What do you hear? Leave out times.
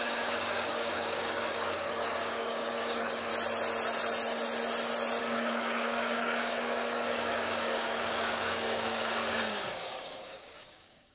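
Octa Takayama electric fabric cutting machine running as it cuts through a stack of fabric layers.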